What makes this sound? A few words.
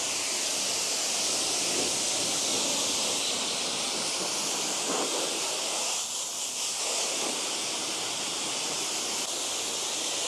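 pressure washer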